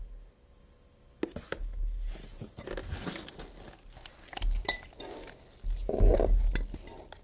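Craft supplies being rummaged through and handled off to the side: scattered clinks, knocks and rustling, with low bumps on the table, loudest in a clattering stretch about five and a half seconds in.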